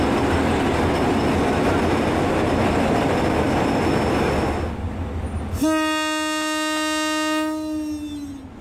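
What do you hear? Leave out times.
Hitachi HID diesel-electric locomotive and its coaches rolling slowly alongside a platform: a steady rumble of engine and wheels on rail.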